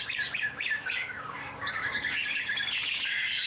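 Caged Chinese hwamei (họa mi) songbirds calling in a dense, unbroken run of short, quickly repeated whistled notes.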